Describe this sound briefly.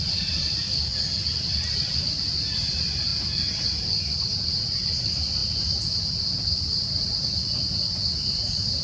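Steady high-pitched insect chorus buzzing without a break over a low rumble.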